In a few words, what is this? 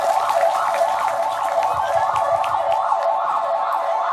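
siren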